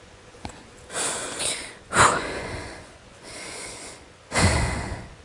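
A woman breathing hard, winded after skipping and kicks: about four heavy breaths, the loudest a little over one and a half seconds in.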